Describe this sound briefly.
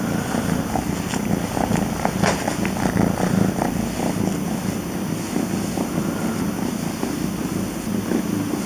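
Kitten purring steadily, a low continuous rumble, while a hand rubs it through a towel, with towel rustling now and then.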